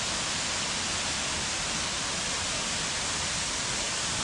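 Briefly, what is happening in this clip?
Waterfall: a loud, steady rush of white water cascading down rock.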